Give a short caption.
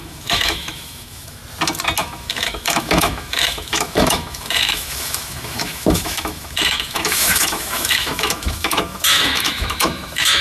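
Hydraulic floor jack being pumped by its handle to lift a car: repeated clicks and knocks from the pump strokes.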